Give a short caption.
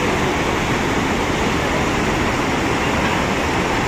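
Mountain river in flash flood after a cloudburst: a loud, steady rush of muddy floodwater.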